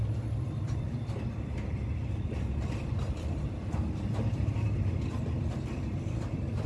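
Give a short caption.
Freight train of open coal wagons moving off slowly behind a diesel locomotive powered by an EMD 645 engine.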